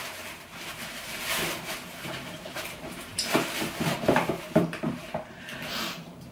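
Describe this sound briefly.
Crinkling and rustling of wrapping as a small package is unwrapped by hand.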